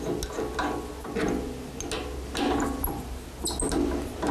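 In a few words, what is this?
drill press chuck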